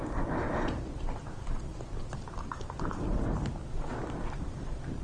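A puppy chewing quietly, with a few light clicks.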